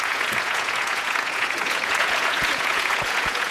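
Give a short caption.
Studio audience applauding after a dance routine.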